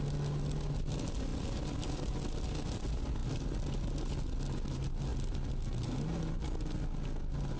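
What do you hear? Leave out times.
Ford Puma heard from inside the cabin while driving on a rain-soaked road: a steady engine hum under continuous tyre and rain noise.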